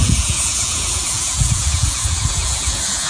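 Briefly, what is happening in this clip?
Airless paint spray gun hissing in long passes across a garage door.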